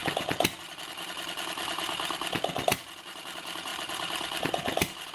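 Quarter-scale model of a Red Wing single-cylinder hit-and-miss engine running with its fuel valve shut: a steady light mechanical clatter as the flywheels coast, broken about every two seconds by a sharp firing pop led by a few quick ticks. Three pops in all, as the engine runs short of fuel.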